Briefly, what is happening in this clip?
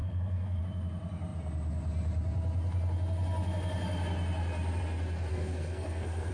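CSX diesel-electric freight locomotives passing close by: a heavy, steady low engine rumble with wheel and rail noise.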